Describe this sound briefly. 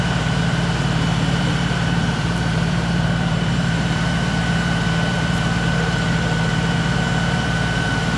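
LS XR3135 compact tractor's diesel engine running steadily while the backhoe is worked, with a steady high whine above the engine note.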